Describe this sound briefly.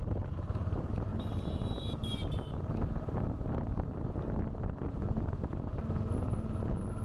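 Royal Enfield Hunter 350's single-cylinder engine running through its stock exhaust while riding in traffic, the rumble swelling and easing with the throttle.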